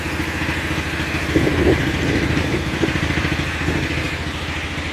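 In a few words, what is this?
boat engine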